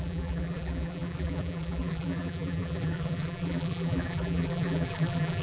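A steady low engine drone, likely a passing vehicle or aircraft, growing louder through the second half, with a steady high hiss above it.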